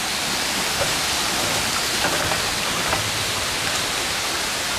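Steady rush of running stream water at a small dam, with a few faint knocks.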